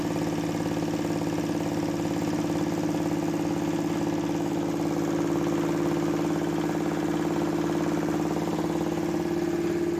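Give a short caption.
Old 8-horsepower diesel engine running steadily, driving a rice mill that is milling rice: a continuous loud drone with a strong steady hum, shifting slightly a couple of times.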